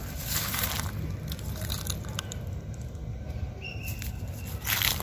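Gloved hands hauling a magnet-fishing rope over a concrete edge and through thick waterweed, with rustling and scraping as a heavy catch is dragged in. Two louder scrapes stand out, about half a second in and near the end.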